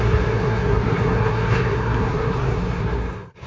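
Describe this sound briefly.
A diesel RTS city transit bus pulling away close by, its engine loud and rising in pitch as it accelerates.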